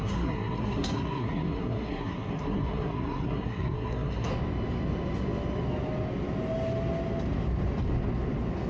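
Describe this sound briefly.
R188 subway train running, heard from inside the cab: a steady low rumble of the car on the rails with the electric propulsion's gliding whine.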